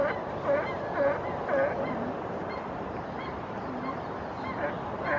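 California sea lions barking: short honking barks, four in quick succession about half a second apart, then a pause, a lower call, and a faster run of barks near the end.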